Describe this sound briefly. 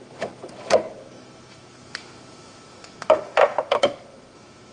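Scattered light knocks and rubbing of a wooden pointer stick against an outboard motor's cowling.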